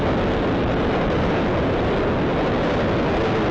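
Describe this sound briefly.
Dirt bike engine running hard at close range, its pitch rising and falling with the throttle as it rides, with wind rushing over the microphone. Loud, with the level near the top of the scale.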